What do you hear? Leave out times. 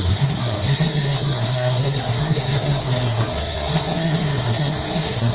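Okuma multitasking CNC lathe turning a large martensitic stainless steel shaft under flood coolant: steady machining and spindle noise with a thin steady whine, coolant spray hissing and an uneven low rumble from the cut.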